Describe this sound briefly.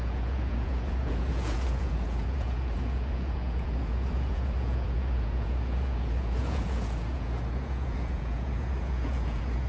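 Steady low rumble of outdoor urban waterfront ambience, with a faint hiss over it and a few brief faint swishes now and then.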